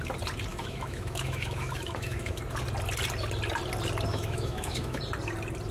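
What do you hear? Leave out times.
Hands washing raw chicken breasts in a stainless steel bowl of water: splashing and sloshing with many small clicks.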